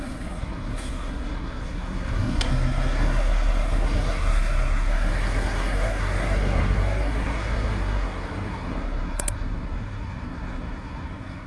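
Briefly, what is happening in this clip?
Kyoto City bus engine running close by as the bus turns and pulls away, a deep hum with its pitch rising in steps as it accelerates, over road and wind noise.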